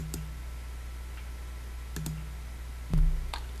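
Computer mouse clicks, a few short clicks in pairs, followed a little after three seconds by a brief low thump.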